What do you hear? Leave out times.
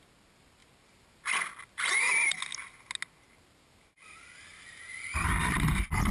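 Electric RC monster truck's brushless motor whining up and down in pitch while the truck is held and its tyres spin in the dirt.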